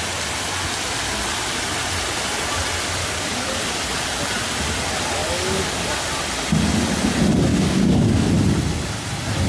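Heavy rain with runoff water rushing over rocks and earth. About halfway through, a loud low rumble of thunder comes in and rolls unevenly for several seconds.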